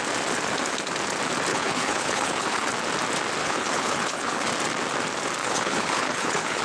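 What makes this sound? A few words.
rain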